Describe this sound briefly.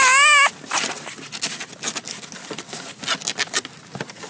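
Six-week-old French bulldog puppies whining as they play: a string of short, wavering high-pitched cries.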